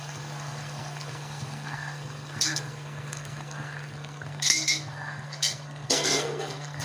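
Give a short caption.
Chicken masala sizzling in a pan as a little water is stirred in.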